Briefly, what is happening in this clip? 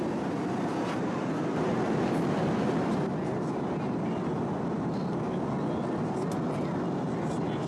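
Steady cabin noise inside an Airbus A330-200 in flight: a constant roar of engine and airflow.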